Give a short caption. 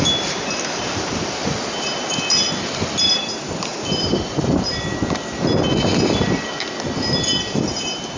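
Wind chimes ringing on and off at a few fixed high pitches, over a rushing background noise that swells now and then.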